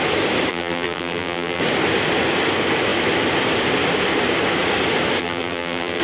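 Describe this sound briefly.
Steady rushing of a creek flowing over rocks.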